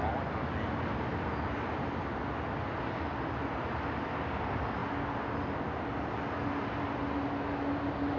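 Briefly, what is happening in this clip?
Jet airliner engines during climb-out after takeoff: a steady, loud rumble with a held tone.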